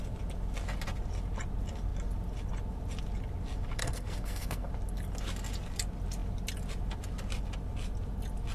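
A person chewing a mouthful of fried taco: a steady run of small clicks from the mouth over a steady low hum.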